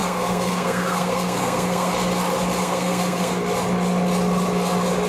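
Small demonstration device that shakes sand with sound, running with a steady low hum and a rough buzzing rattle over it.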